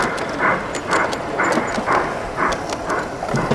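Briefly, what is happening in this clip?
Garden-scale model train running past on brass track, a Rio Grande steam locomotive pulling freight cars and a caboose.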